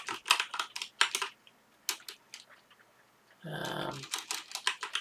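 Typing on a computer keyboard: quick runs of keystrokes, a pause with only a few scattered clicks, then more typing. Just after the middle, a short voice sound of about half a second.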